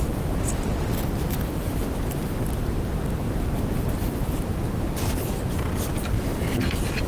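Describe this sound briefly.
Crinkle ribbon rustling and crackling faintly as it is pleated and pressed down.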